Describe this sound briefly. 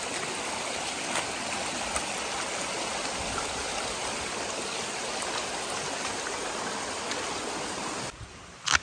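Shallow stream running steadily over rocks, with a trickling hiss.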